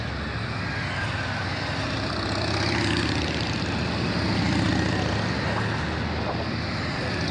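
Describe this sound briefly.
A procession of motorcycles of mixed kinds (sport bikes, cruisers, touring bikes) riding past one after another. Their engines run without a break, rising and falling in pitch as each bike accelerates past.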